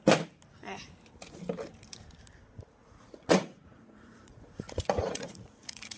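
A partly filled plastic Gatorade bottle being flipped onto a plastic table, knocking down sharply twice, about a third of a second in and about three and a half seconds in, with a smaller knock in between and a quick run of lighter knocks and handling clatter near the end.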